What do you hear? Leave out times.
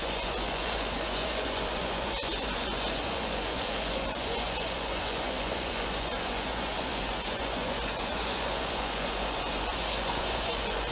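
A passenger train approaching and running in along the station lines.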